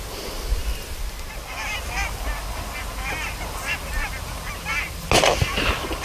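Wild geese honking in a flock, many short calls overlapping, thickest in the middle. Late on comes a single sharp knock, the loudest sound.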